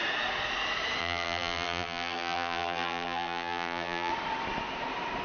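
Metro train accelerating away from the platform. Its traction motors whine in several tones that climb slowly in pitch, over a steady rush of wheels on rails.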